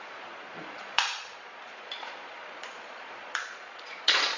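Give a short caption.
Clear adhesive tape being pulled off the roll and torn: several short, sharp rips.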